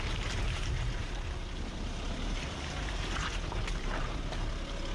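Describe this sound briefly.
Land Rover Discovery's 3.0-litre turbo V6 diesel running low and slow as the heavy SUV crawls down a muddy slope under hill descent control, its tyres working through the mud with a few scattered clicks.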